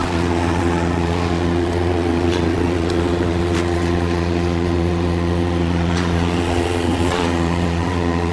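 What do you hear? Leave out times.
Komatsu PC45MR mini excavator's diesel engine running steadily as it digs and swings soil, with occasional short clanks and knocks from the bucket and arm working in the dirt.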